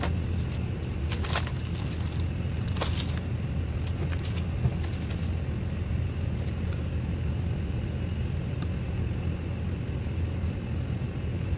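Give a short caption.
Steady low hum of running machinery.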